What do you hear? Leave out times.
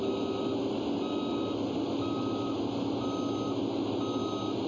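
Ingersoll Rand double-drum asphalt roller running, its diesel engine a steady drone.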